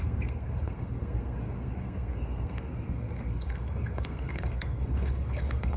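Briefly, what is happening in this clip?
Cats chewing treats taken from a hand.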